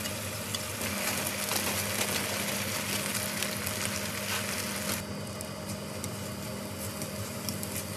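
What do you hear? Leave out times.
Kimchi frying in sesame oil in a frying pan, a steady sizzle, and later fried rice sizzling as it is stirred. The sizzle changes abruptly a few times as the takes change.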